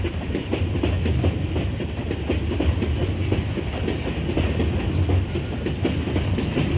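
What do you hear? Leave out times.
Empty iron-ore gondola wagons of a freight train rolling past close by: a loud, steady rumble with wheel clatter on the rails.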